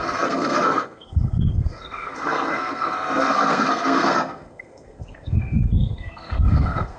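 Outdoor wind noise on the microphone: irregular low rumbling gusts over a steady hiss that drops out twice.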